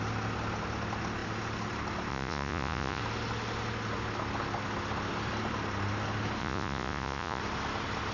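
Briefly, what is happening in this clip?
Cat D6N bulldozer's diesel engine running steadily, a deep, even drone with small wavering shifts in pitch.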